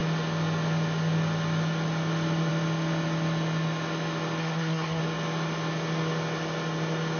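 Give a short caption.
CNC router spindle running steadily as a knurled tile-and-glass bit cuts through carbon fiber sheet: a constant hum with several steady higher tones and a hiss of cutting.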